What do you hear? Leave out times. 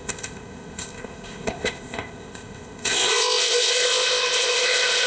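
Electric blade coffee grinder grinding dried habanero peppers to powder.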